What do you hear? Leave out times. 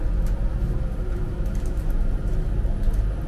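Elevator car in motion: a steady low rumble from the lift's drive and car travel.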